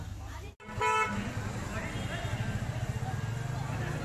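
A vehicle horn gives one short beep about a second in, right after a brief drop-out in the sound, over steady background crowd noise.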